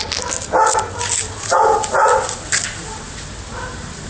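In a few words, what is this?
puppy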